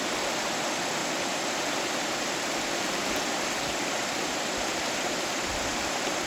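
Steady rushing of a river's falls and rapids, an even hiss that does not change.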